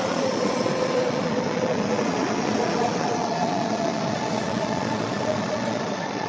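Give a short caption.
Renfe electric trains, a Cercanías Series 447 unit and a Series 121, passing close by at speed.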